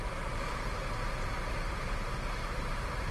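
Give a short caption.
Wind buffeting and road noise while riding a Kymco 125 cc scooter.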